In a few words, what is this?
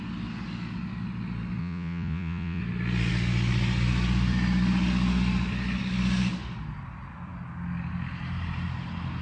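vehicle engine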